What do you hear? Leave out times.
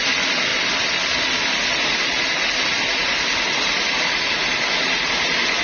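Band sawmill blade cutting lengthwise through a large, very old teak log, a steady, continuous machine whine with the rasp of the cut.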